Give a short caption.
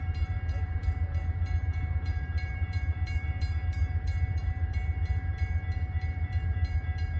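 Amtrak GE P42DC diesel locomotive standing at the station with its engine running, a steady drone with a fast pulsing beat and a few steady high tones over it.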